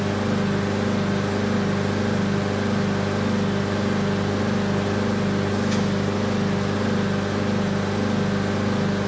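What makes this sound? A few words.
vacuum machine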